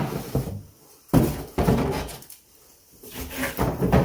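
Rustling and knocking as a fabric garment bag is handled and lifted out of a cardboard box, in three bursts: one at the start, one about a second in, and a last one near the end.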